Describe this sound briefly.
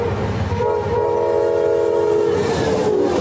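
Amtrak passenger train's diesel locomotive horn sounding a chord in separate blasts, the last one long.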